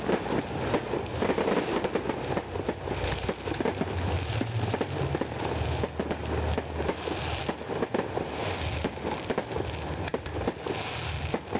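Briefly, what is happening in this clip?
Fireworks firing in rapid succession: a dense, continuous crackle of pops and bangs with a low rumble underneath.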